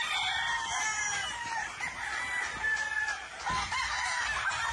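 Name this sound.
rooster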